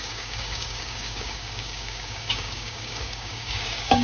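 Sliced onions frying in hot oil and ginger-garlic paste in a nonstick frying pan: a steady, even sizzle as they are stirred with a spatula. A single knock comes near the end.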